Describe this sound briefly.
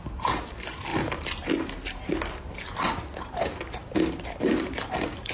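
Hard, frosty ice being bitten and chewed close to the microphone: dense, irregular crunching and crackling.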